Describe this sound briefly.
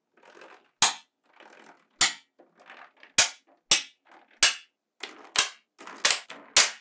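Small metal magnetic balls snapping together in sharp clicks as strips and chains of balls are laid onto a slab of balls, with short quiet gaps between snaps.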